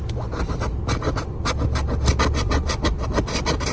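A coin scraping the coating off a scratch-off lottery ticket in quick back-and-forth strokes. The strokes come thick and fast from about a second in, roughly six a second, over a low steady hum.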